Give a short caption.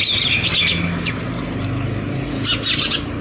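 House sparrows at a seed feeder chirping.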